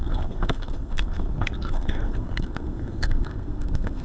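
Close-miked eating: lip smacks, nibbling and chewing, with many quick sharp clicks as small pieces of spicy braised food are bitten and picked at by hand.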